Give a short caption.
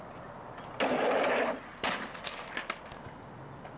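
Skateboard wheels rolling on asphalt in two stretches.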